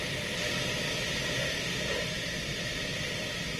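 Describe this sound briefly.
Twin Wright R-2600 radial engines of a B-25 Mitchell bomber heard from inside the fuselage, running with propellers turning while the aircraft rolls along the runway.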